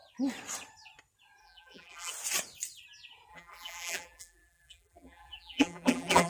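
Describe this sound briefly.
Birds calling.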